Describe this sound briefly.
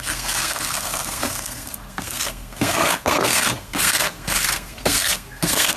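Grout being scraped and pressed into the joints of a ceramic mosaic with a hand tool.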